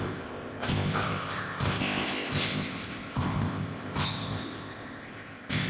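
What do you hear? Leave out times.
A basketball being dribbled and bounced on a gym's hard floor, many sharp thuds, with short high sneaker squeaks and players' brief shouts echoing in the large hall.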